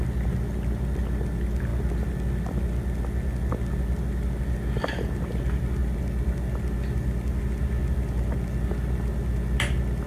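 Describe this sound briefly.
A few sharp clinks of a spoon and a ceramic bowl on a metal high-chair tray.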